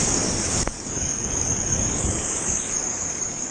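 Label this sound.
surf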